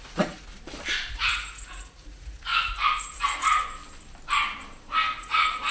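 Cavachon puppies yapping: a string of about a dozen short, high-pitched barks in quick runs of two or three, starting about half a second in. A single sharp knock comes just before the first bark.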